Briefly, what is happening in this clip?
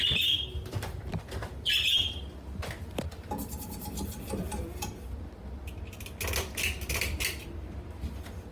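A small Hampton Bay Metairie 24-inch ceiling fan running with a low, steady hum and light clicks.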